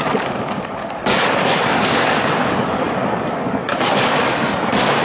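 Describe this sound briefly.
Fireworks display.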